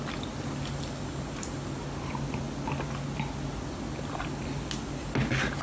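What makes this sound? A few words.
chopsticks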